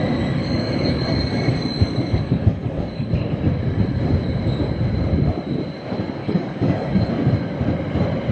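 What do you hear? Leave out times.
Freight train's loaded box wagons rolling past at speed, wheels rumbling and clattering on the track.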